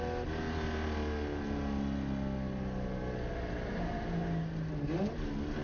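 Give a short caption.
Holden HQ race car's engine heard from inside the car under hard acceleration, its pitch climbing and dropping through the gear changes.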